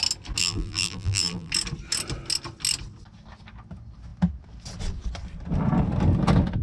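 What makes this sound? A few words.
ratchet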